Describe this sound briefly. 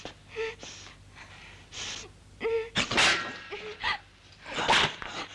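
A young woman's voice in distress: short breathy gasps and brief whimpers.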